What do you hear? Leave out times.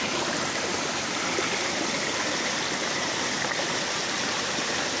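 A rocky stream running steadily, water rushing over and between stones close by.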